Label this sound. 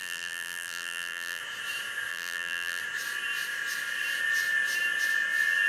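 insects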